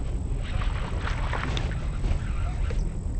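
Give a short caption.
Spinning reel being cranked to bring in a hooked pickerel, under a steady low rumble of handling and water noise from the kayak, with a few faint ticks.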